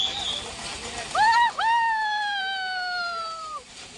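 People screaming on a swinging-boat fairground ride: a short high cry, then one long high scream of about two seconds that slowly falls in pitch.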